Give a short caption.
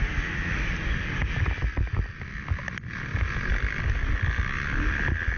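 Motocross dirt bike engine running hard.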